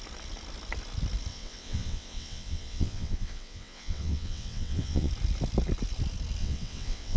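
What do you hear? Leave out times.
Mountain bike riding over a dirt singletrack, heard from the bike: a low rumble with many clicks and rattles from the bike over rough ground.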